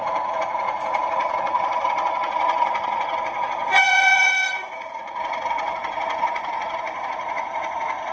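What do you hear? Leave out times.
Bachmann model Class 37 diesel locomotive running past with its freight train, making a steady droning hum.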